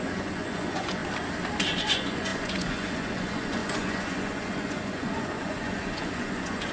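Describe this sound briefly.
Battered food deep-frying in a large wok of oil, the oil sizzling steadily, with a few short metallic clinks from the wire skimmer.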